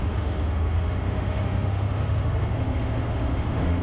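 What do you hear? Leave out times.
Semi truck's diesel engine running with a deep, steady sound, heard inside the cab as the truck pulls away slowly from a stop in a low gear.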